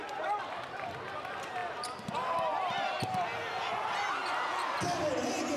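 Basketball game sound in a gym: many crowd voices calling and shouting, with a few sharp thuds of the ball bouncing on the hardwood floor about two to three seconds in.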